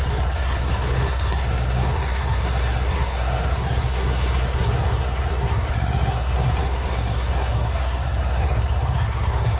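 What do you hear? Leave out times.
Swaraj 724 FE tractor's two-cylinder diesel engine running steadily under load while pulling a cultivator through the soil.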